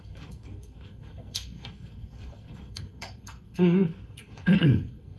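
Scattered small clicks and smacks of people eating and handling food at a table, with two brief vocal murmurs about three and a half and four and a half seconds in.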